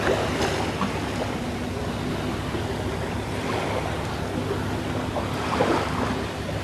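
Sea waves washing onto the shore in a steady, even wash, with a brief dropout in the sound near the end.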